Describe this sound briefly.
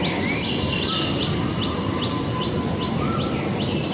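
Wild birds chirping and whistling over a steady outdoor background hiss, with many short overlapping calls throughout.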